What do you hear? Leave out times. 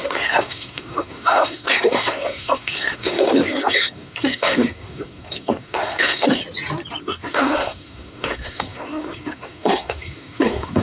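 Thick muri ghonto curry boiling hard in a pan, its bubbles bursting in irregular pops and plops.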